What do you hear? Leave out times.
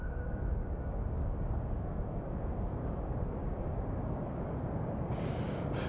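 Steady low rumble of outdoor beach ambience.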